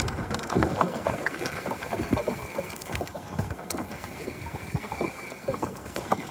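Small water sounds lapping against a fiberglass bass boat's hull, with many light clicks and knocks. A faint high whine comes in twice, each time for a second or two.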